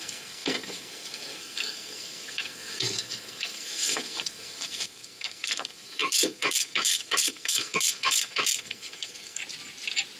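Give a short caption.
Ratchet wrench clicking in short runs as the crankshaft pulley bolt is undone.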